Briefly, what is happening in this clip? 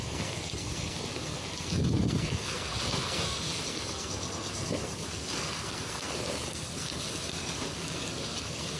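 Small sea waves washing and splashing against a low concrete wall at the shoreline, with wind on the microphone.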